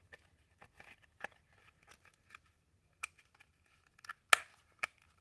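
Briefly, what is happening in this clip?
Knife and thick leather sheath handled: light scrapes and clicks as the blade goes into the sheath.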